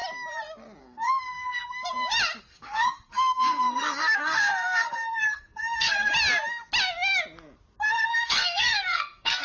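Chihuahua howling in a run of high, wavering calls that slide up and down in pitch, in about six bouts with short breaks between them: the dog's 'talking'.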